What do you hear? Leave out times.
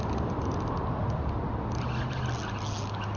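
Spinning reel being cranked to reel in a hooked steelhead, a steady whir with scratchy clicking from the turning reel, over running river water.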